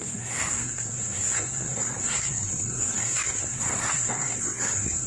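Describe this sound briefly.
Steady high-pitched insect drone.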